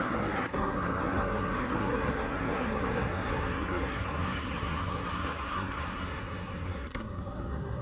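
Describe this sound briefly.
Boeing C-32A (military 757-200) landing, its Pratt & Whitney PW2040 turbofans whining with a falling pitch as it passes, under a steady rushing roar.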